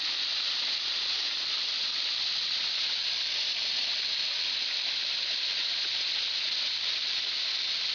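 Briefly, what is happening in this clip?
Garden hose spray nozzle shooting a jet of water into a shallow plastic wading pool, a steady, even hiss of spraying water churning the pool's surface.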